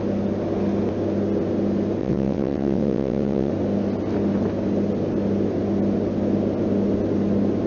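Steady low motor hum, even and unchanging, with a single sharp click about a third of half a second in.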